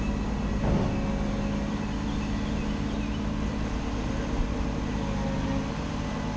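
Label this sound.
bucket truck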